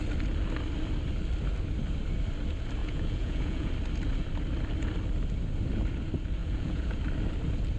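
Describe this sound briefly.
Wind buffeting the microphone of a camera on a moving mountain bike.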